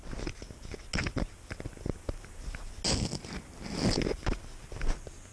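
A cat's paws and body crunching through deep snow, heard up close from a camera strapped to the cat: irregular crunches and sharp knocks, with snow brushing against the camera housing.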